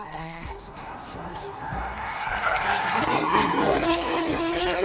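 Green Mazda drift car sliding sideways, its engine revving hard and its tyres squealing. It is loudest about three and a half seconds in, as it sweeps past close by.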